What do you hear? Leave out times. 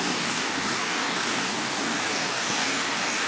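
Shallow forest stream rushing and splashing over rock slabs in small cascades.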